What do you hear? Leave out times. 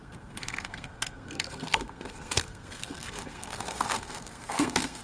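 Clear plastic shrink-wrap slit with a utility knife and peeled off a hardcover album, crinkling and crackling irregularly as it is pulled away.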